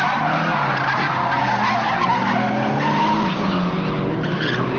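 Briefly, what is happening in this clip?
Drift cars, among them a Toyota AE86 and a Nissan Skyline R34, sliding through street corners: engines revving up and down over and over while the tyres squeal.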